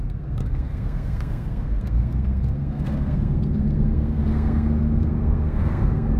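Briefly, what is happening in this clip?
Car engine and road noise heard from inside the cabin, growing louder as the car gathers speed.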